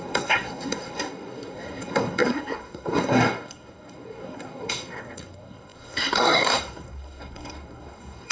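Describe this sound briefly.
Metal cutlery clinking and scraping on a dinner plate as a knife and fork cut through grilled meat and a spoon scoops rice. Irregular clinks and scrapes.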